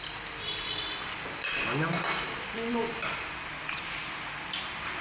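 Metal spoons and forks clinking and scraping on ceramic plates and bowls while eating, with a few sharp clinks about two and three seconds in.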